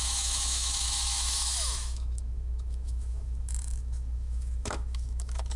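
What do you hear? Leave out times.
Electric precision screwdriver running steadily, backing out the screws that hold a laptop's CPU fan, its whine dipping briefly several times.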